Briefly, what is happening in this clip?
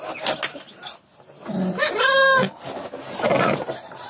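Sheep bleating.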